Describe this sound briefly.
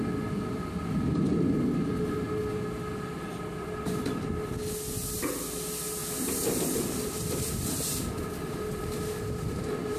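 Steel coil cut-to-length line running: the leveling machine's electric motor gives a steady hum while the steel strip feeds off the coil through the rollers.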